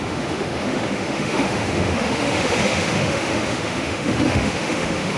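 Sea waves washing against rocks in a steady rush, with some wind buffeting the microphone.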